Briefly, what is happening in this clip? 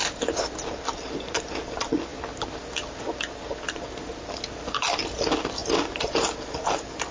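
Close-miked chewing of slightly soggy chili cheese nacho chips: small wet mouth clicks and crunches.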